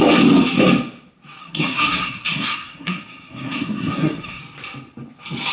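Hollow plastic dog toy being nosed and knocked about by dogs, rolling and clattering on wooden floorboards in a run of irregular knocks, with claws scrabbling on the boards.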